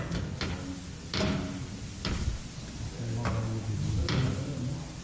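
Irregular knocks and clicks from a padded chair and a small wooden stand being shifted and set down, about half a dozen, the loudest about a second in, over a low hum.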